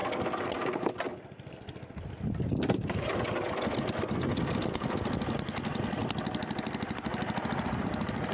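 Small boat engine running, louder from about two and a half seconds in and then steady, with a fast, even chugging.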